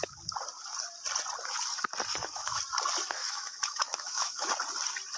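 Splashing and sloshing of shallow floodwater as a cast net is hauled and water pours off it, over a steady hiss of flowing water.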